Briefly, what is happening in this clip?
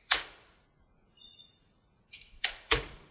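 Computer keyboard keystrokes typing in a product key: separate clicks in small irregular bunches with pauses between them, two strokes noticeably sharper and louder than the rest.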